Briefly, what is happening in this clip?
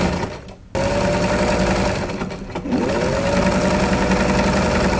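Electric sewing machine running in long stretches.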